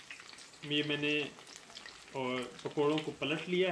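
Onion pakoras (onion bhajis) deep-frying in hot oil: a steady sizzle of bubbling oil. A man's voice speaks over it from about a second in.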